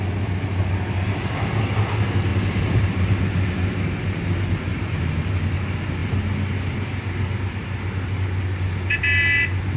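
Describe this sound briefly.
Hitachi rigid haul truck's diesel engine running with a steady low drone.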